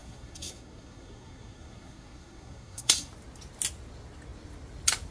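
Four sharp cracks of dry wood in a wood cooking fire over a low steady rumble, the loudest a little past halfway.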